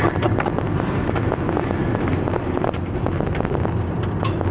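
Car driving through a road tunnel, heard from inside the cabin: a steady low rumble of tyres and engine with a dense, irregular patter of sharp ticks on the car.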